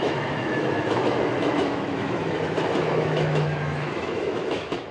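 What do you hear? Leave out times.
A JR West KiHa 189 series diesel limited express approaching and passing a level crossing. A rumble grows.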